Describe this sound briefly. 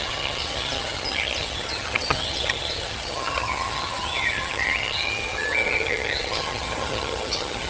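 Several birds singing and calling in spring woodland: many short chirps, trills and whistled glides overlapping throughout. A steady low hum runs underneath.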